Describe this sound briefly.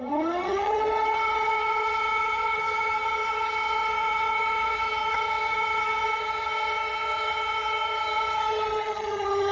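Civil-defence air raid siren wailing.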